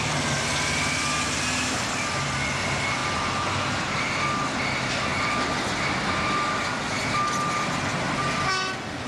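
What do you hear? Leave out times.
Heavy diesel engines of earthmoving machinery and dump trucks running steadily.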